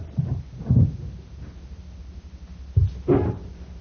Recorded during inhouse construction work with H2N, no editing.